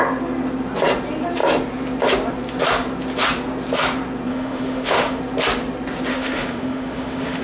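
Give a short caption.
Kitchen knife chopping green onions on a wooden cutting board.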